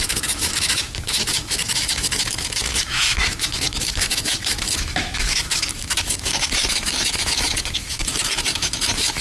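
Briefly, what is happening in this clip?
A pen writing on paper: a fast run of short scratchy strokes, broken by brief pauses.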